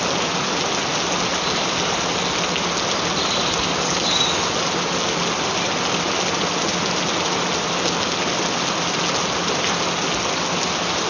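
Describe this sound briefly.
Steady rain falling, an even, unbroken hiss of drops, with a faint steady low tone underneath.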